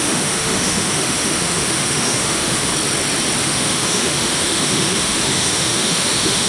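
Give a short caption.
Jungle ambience track: steady insect trilling over the rush of small rapids.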